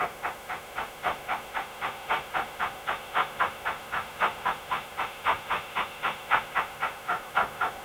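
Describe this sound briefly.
Steam locomotive approaching under steam.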